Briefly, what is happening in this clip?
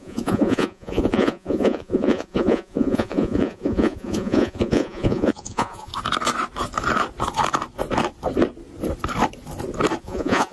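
Dry chalk being bitten and chewed close to the microphone: a dense, continuous run of rapid crunching and crumbling.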